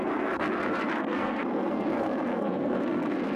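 Four-engine jet airliner landing, its engines making a loud, steady jet noise.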